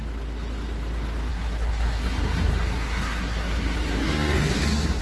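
Truck engine idling with a steady low hum. A faint hiss swells and fades about three to five seconds in.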